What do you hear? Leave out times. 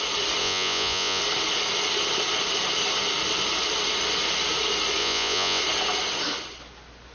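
Bathroom tap running into a sink.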